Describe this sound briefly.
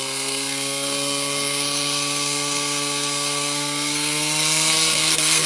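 Portable fire pump's engine running steadily and hard while it pumps water out through the hose lines.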